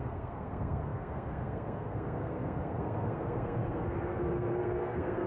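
Distant Airbus A330-300 jet engines running as the aircraft turns on the runway: a steady low rumble, with a steady engine tone coming in about three and a half seconds in and rising slightly.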